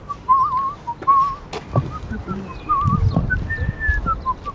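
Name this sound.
whistling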